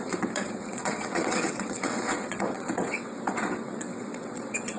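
A metal fork stirring dry powdery ingredients in a bowl, with quick, irregular clicks and scrapes as it knocks against the bowl's sides. The clicking thins out after about three and a half seconds, and there is one sharper click near the end.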